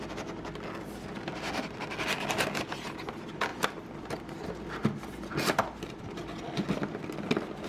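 Cardboard box being handled and worked open by hand: irregular scraping and rubbing against the cardboard, with sharp taps and clicks throughout.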